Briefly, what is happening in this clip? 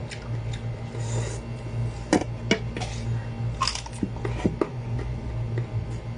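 Chewing of crunchy sour green mango slices, with scattered light clicks and a few sharper taps as the slices are picked from a bowl and dipped. A steady low hum sits underneath.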